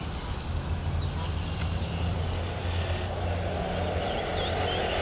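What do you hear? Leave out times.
Steady low vehicle-engine hum under a haze of outdoor noise, with a few faint bird chirps above it.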